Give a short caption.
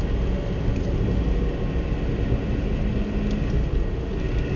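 Car driving on a snow-covered road, heard from inside the cabin: steady engine and tyre rumble.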